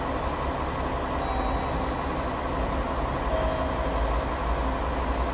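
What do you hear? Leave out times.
KiHa 40 diesel railcar's engine idling steadily while the railcar stands at the platform.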